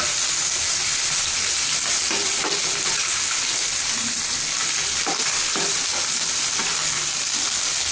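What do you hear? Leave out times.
Small whole fish sizzling in hot oil in a shallow frying pan, with a metal spatula scraping and knocking against the pan as the fish are lifted out.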